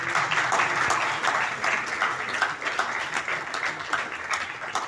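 Audience applauding, starting sharply and dying away near the end.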